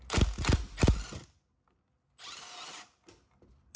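Cordless impact wrench with a 3/4-inch socket hammering an old golf-cart spindle nut loose for about a second. It runs again briefly about two and a half seconds in as the nut spins off.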